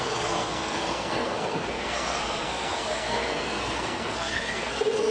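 Electric brushless RC stadium trucks racing on an indoor dirt track: a steady, dense whine and hiss from the trucks' motors and running gear. A held mid-pitched tone rises above it about five seconds in.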